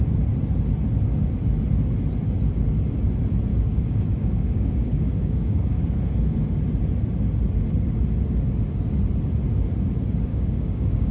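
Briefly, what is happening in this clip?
Jet airliner cabin noise heard from a window seat over the wing during the descent to land: a steady low rumble of the engines and airflow.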